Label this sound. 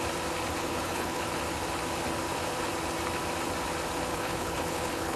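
hum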